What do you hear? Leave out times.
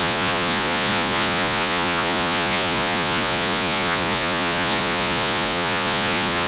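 Steady rain falling on a surface, an even hiss with scattered individual drop ticks.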